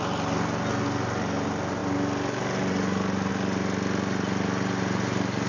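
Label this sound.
engine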